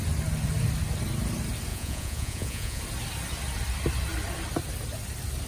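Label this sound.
vehicle engine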